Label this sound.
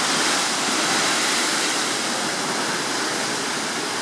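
ocean surf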